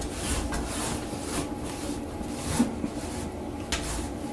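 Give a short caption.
Woven rag rug dragged across a tile floor in short jerks by a cat pulling it under a door: a series of soft swishing rubs.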